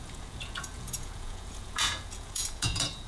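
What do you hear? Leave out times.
Metal tongs clinking against a stainless-steel saucepan as jalebis are turned and lifted out of warm sugar syrup.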